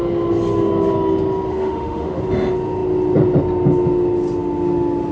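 Keikyu 1000 series electric train running, heard from on board: a steady traction motor whine, slowly falling in pitch, over the rumble of the wheels. About three and a half seconds in come a few knocks as the wheels pass over rail joints.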